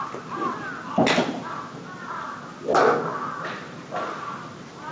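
Two sharp cracks of golf clubs striking balls at a driving range, the second, about three seconds in, the louder, with crows cawing repeatedly between them.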